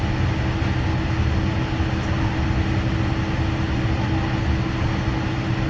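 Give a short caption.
Airliner taxiing slowly on the ground, heard from inside the cabin: a steady jet-engine drone and low rolling rumble with a few constant humming tones, unchanging throughout.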